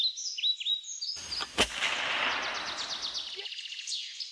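Birds chirping with a quick, repeated downward-sweeping call. About one and a half seconds in, a rush of noise swells into a single sharp, shot-like crack, the loudest sound, then fades over about two seconds. A fast high trill of chirps follows.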